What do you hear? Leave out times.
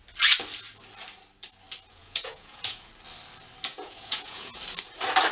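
Beyblade Burst spinning tops clashing in a plastic stadium.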